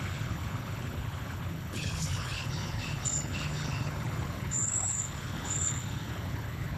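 Busy street traffic of motorbikes and scooters going at low speed, a steady low engine rumble. About one and a half seconds in there is a quick run of short high chirps, and a few brief high-pitched squeals come over the traffic after that.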